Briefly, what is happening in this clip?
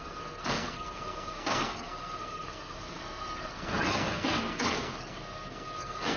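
QT6-15 concrete block-making machine at work: scattered metal clanks and knocks.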